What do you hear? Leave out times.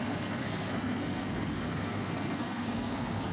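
Yanmar 82 rice combine harvester running under load while cutting rice: its diesel engine and threshing and cutting machinery make a steady, loud drone.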